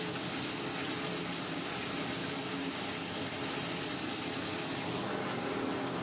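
Steady rush of flood coolant pouring from a PVC return pipe into the coolant tank's strainer, with the Tormach PCNC 1100's flood coolant system running wide open.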